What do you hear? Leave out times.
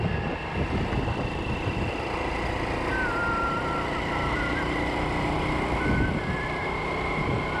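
Motor scooter riding through city traffic: its engine running steadily under continuous road noise, with other vehicles passing.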